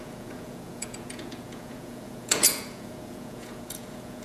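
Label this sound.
wrench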